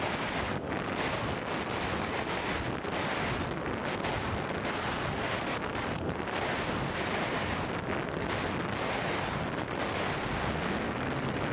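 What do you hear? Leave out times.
Loud, steady wind rushing over the onboard camera's microphone on a gliding RC model plane.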